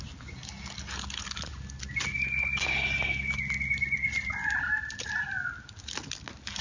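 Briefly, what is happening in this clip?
Campfire of sticks crackling as a stick pokes and shifts the burning wood, with scattered snaps and clicks.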